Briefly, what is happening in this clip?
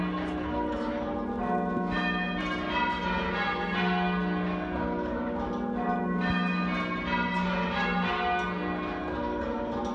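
Church bells rung half-muffled in change ringing.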